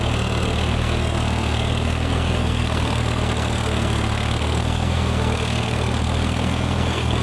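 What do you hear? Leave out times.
A John Deere tractor's diesel engine running steadily under load as it pulls through deep mud, heard close to its upright exhaust stack.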